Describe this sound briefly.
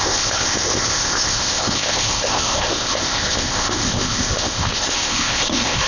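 Yellow Labrador retriever panting, heard close up from a harness-mounted camera, with water trickling and dripping off its wet coat.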